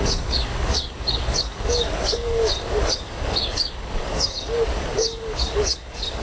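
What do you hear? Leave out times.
Birdsong: rapid high chirps throughout.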